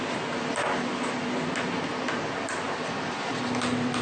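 A series of light clicks and taps, about seven in four seconds, the loudest about a second in. They come from a particleboard stop block being set against a crosscut sled's fence and a clamp being fitted and tightened over it, with a faint steady hiss underneath.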